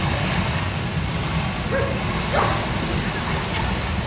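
A dog yelps twice in short succession, about two seconds in, over a steady low rumble.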